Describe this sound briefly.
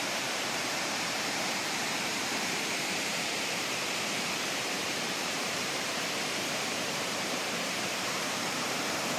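Shallow stream water rushing over rock ledges and small cascades, a steady, even rush with no change in level.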